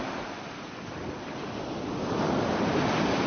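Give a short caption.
Small surf waves breaking and washing up a sandy beach.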